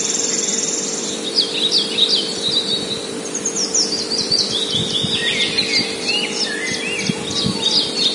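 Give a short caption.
Songbirds singing and chirping, several overlapping songs of short, high phrases.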